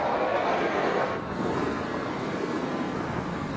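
Steady wind rush over the microphone of a motorcyclist's camera, mixed with motorcycle and road noise while riding.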